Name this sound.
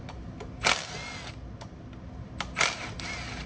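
hand tools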